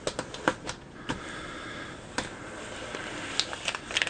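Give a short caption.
Fingers and fingernails pressing and tapping vinyl decal onto a plastic bucket: scattered light clicks and ticks.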